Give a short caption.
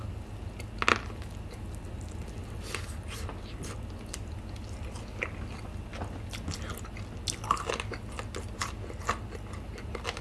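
Biting and chewing a Bburinkle-seasoned fried chicken drumstick: scattered crunches and mouth clicks over a steady low hum.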